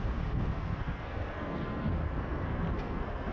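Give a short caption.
Wind buffeting the microphone of a camera worn by a moving cyclist, a low, uneven rumble that rises and falls.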